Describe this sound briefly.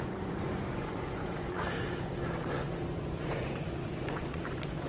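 Crickets trilling at night in one steady, high, unbroken tone, with a low steady hum and faint scattered rustles underneath.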